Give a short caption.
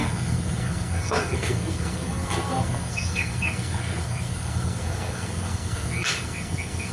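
Outdoor ambience of birds.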